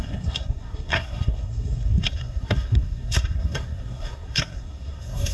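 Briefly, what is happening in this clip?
Shovel and pick blades striking and scraping stony soil while digging: about a dozen sharp, irregular clinks and scrapes.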